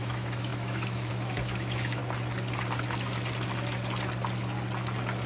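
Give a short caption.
Chicken wings deep-frying in hot canola oil in a pot: a steady bubbling sizzle with small scattered crackles, over a steady low hum. The wings are at temperature and crisping up.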